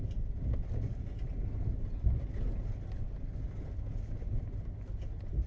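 A 1991 Tioga Class C motorhome rolling slowly over gravel, heard from inside the cab: a steady low engine and road rumble with a few scattered clicks.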